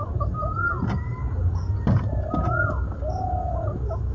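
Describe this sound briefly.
Domestic pigeons cooing.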